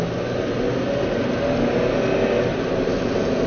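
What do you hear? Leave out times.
Car interior.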